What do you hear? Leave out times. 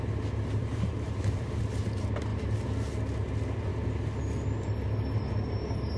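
Steady drone of a 2011 NABI 416.15 transit bus's Cummins ISL9 diesel engine, heard from inside the cabin while the bus is in service.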